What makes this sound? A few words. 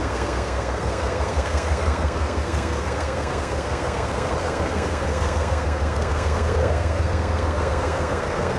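diesel locomotive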